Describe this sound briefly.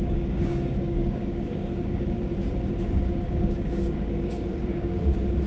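Docklands Light Railway train heard from the cab as it moves slowly along the platform coming into a station: a steady electric motor hum with a low rumble from the wheels on the rails.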